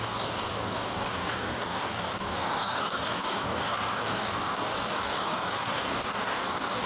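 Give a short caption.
HO scale model passenger train rolling past on the track.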